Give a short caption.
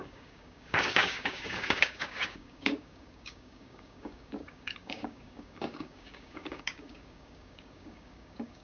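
Close-up eating sounds: a spoon clicking against a glass dessert bowl and chewing of yogurt with granola, in short irregular bursts.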